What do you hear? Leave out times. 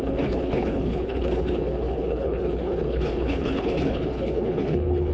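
Takeuchi TL250 compact track loader's diesel engine running as it travels across gravel, with a steady whine over the engine note.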